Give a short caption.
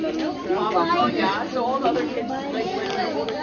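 Many children and adults chattering at once, the voices overlapping into a steady babble with no single voice clear.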